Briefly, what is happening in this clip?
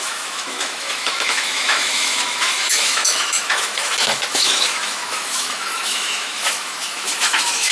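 Light taps, clicks and scrapes of a pen, wooden gauge pieces and a metal rule being handled on a wooden workbench, irregular.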